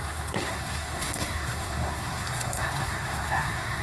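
A single sharp click about half a second in, then a softer one about a second later, with faint scattered crackling, over a steady low rumble.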